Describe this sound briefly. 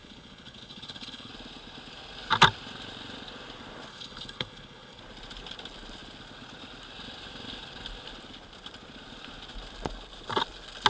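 Enduro dirt bike engine running as the bike rides down a rocky trail.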